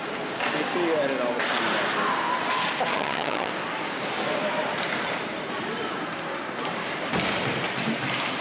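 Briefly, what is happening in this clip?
Ice hockey game in an indoor rink: indistinct voices of spectators talking and calling out, with sharp thuds and slams of the puck and players hitting the boards several times.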